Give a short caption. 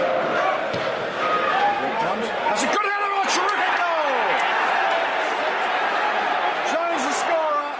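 Football stadium crowd: many supporters shouting and chanting together without a break.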